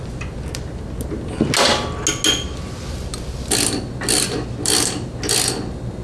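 Socket ratchet clicking faintly as a mounting nut on a riding mower's steering link is tightened. A sharp metal click comes a little under two seconds in, then five short ratcheting strokes about every half second or so.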